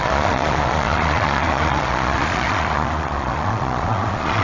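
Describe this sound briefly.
Steady low rumbling background noise.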